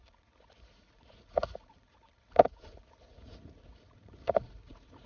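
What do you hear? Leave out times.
Guinea pigs moving about in the cage close to the camera: irregular knocks and bumps, about a dozen, with light rustling of the paper bedding between them.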